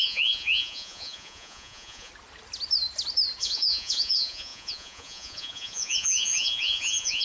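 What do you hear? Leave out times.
A songbird singing in repeated phrases of varied high notes.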